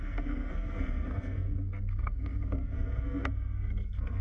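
Tall grass and reeds brushing and scraping along a metal canoe's hull as it is pushed through them, over a steady low rumble carried through the hull, with a couple of sharp knocks against the boat.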